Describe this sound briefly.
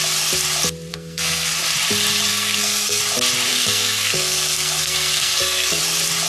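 Milky pumpkin soup sizzling and bubbling steadily in an enamelled cast-iron pot as a spoon stirs it.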